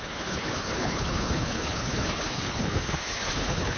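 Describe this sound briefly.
Whitewater rapids rushing loudly around a kayak, heard close from the boat.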